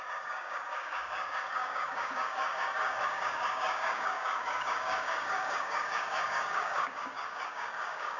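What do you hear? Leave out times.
Model railway trains running on the layout's track.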